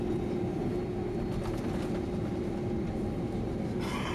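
Steady cabin rumble inside a Boeing 767-300ER on the ground before takeoff, with a constant hum running through it. About four seconds in, a brief higher-pitched sound rises above the rumble for about half a second.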